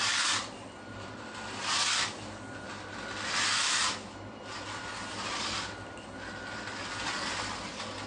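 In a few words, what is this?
RC car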